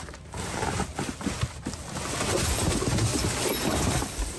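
Hands rummaging through cardboard boxes and plastic bags of trash in a dumpster: rustling and crinkling with a quick run of knocks and bumps, busier and louder in the second half.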